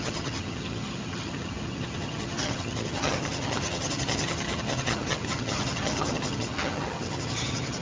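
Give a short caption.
Graphite pencil shading on paper: faint, repeated scratchy strokes of the lead worked over the paper, with a low steady hum underneath.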